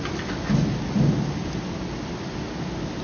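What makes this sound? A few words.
room tone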